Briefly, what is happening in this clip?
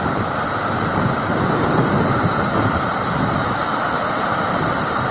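Steady loud rushing of a large waterfall, Gullfoss on the Hvítá river, pouring into its gorge.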